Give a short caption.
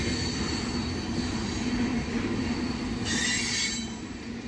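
Freight cars of a long freight train, mostly tank cars, rolling past at close range with a steady rumble of wheels on rail. Thin high wheel squeals come and go as the train slows.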